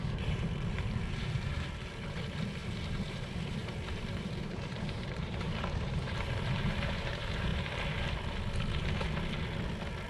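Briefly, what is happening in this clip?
Wind buffeting the microphone of a GoPro HERO7 action camera on a moving bicycle, over a steady rumble from the ride.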